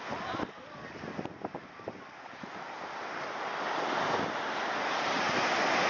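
Ocean surf washing against the shore, swelling steadily louder over the second half as a wave surges in.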